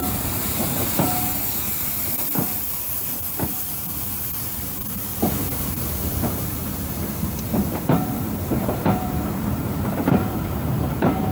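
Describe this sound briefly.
Passenger coaches rolling past, their wheels clicking over the rail joints at a slow pace with a steady rumble.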